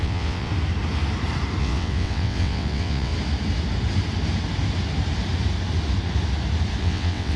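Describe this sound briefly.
Freight cars of a Norfolk Southern rail train, rack flatcars loaded with long welded rail, rolling past: a steady, unbroken rumble of steel wheels on the track.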